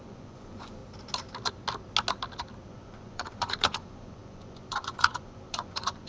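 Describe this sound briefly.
Typing on a computer keyboard in short runs of keystrokes.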